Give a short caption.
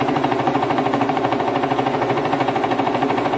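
Domestic electric sewing machine running at a steady speed, stitching a seam along the curved edge of two layers of fabric.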